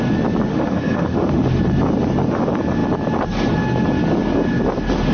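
Catamaran ferry under way at sea: a steady engine drone mixed with the noise of water rushing along the hull.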